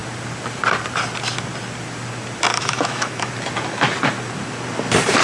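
Blister-carded Hot Wheels cars being handled and taken from a cardboard case: scattered light clicks and rustles of plastic blisters and card, with a sharper click about half a second in and busier rustling near the end.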